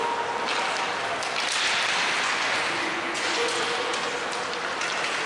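Ice hockey rink sound during live play: skates scraping on the ice and sticks and puck clacking in short, irregular clicks over a steady wash of arena crowd noise.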